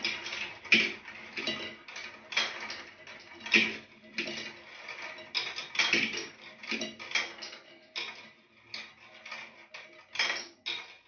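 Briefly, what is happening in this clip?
Marbles rolling and clattering along plastic marble-run track, through spiral funnels and down a wavy slope: a running rattle with many sharp clicks.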